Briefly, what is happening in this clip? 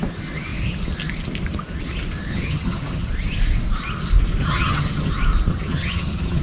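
A steady, high-pitched insect drone.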